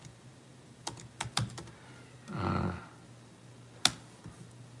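Computer keyboard keys clicking in a few scattered keystrokes, the sharpest about four seconds in, with a short low murmur about halfway.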